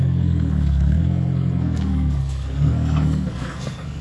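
1946 Morris 8 Series E's small side-valve four-cylinder engine running as the car drives slowly and turns tightly, the engine note rising and falling with the throttle and easing off near the end.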